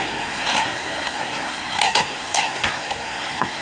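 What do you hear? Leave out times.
Plastic handling noises from a PET-bottle BB loader: scattered clicks, taps and knocks as the bottle, its cap and its tube are turned over and set on a desk.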